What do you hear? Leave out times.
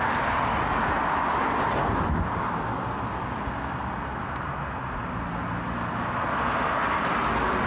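Road traffic: cars passing one after another on a busy street, the tyre and engine noise swelling and fading as each goes by.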